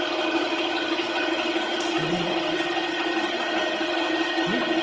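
Friction stir welding machine running steadily, its spindle turning the tool through the joint between AA6061 aluminium alloy and AZ31B magnesium alloy plates: a steady hum with a strong low tone and several higher tones. Two short high ticks about two and three seconds in.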